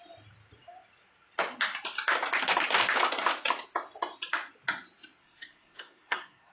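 Hand clapping that breaks out about one and a half seconds in, holds for a couple of seconds, then thins to a few scattered claps.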